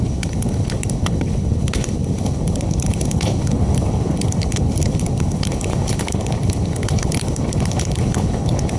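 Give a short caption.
Fire crackling: a steady low rumble with irregular sharp crackles and pops.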